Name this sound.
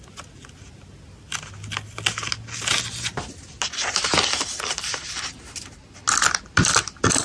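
plastic and paper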